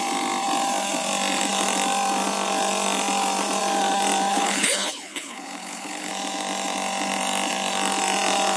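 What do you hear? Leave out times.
Makita EB5300TH four-stroke backpack leaf blower running at a steady high throttle, revved up and down in quick bursts several times.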